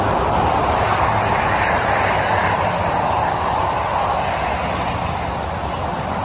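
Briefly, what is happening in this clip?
Steady roar of highway traffic on Interstate 95 passing beneath the bridge, a continuous wash of tyre and engine noise.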